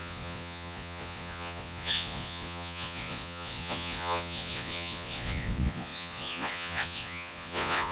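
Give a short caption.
Birds chirping in a quick series of short calls, over occasional knocks and scrapes of a wooden spoon against a metal cooking pot.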